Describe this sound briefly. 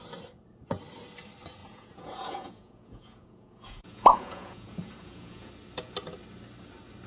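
Metal kitchen tongs clicking and tapping against a waffle iron's plates and a ceramic plate, with soft rustling of tortillas being lifted out.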